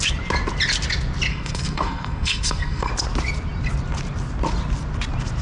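Tennis ball hit back and forth in a rally on a hard court: sharp pops of racket strikes and ball bounces, about one a second.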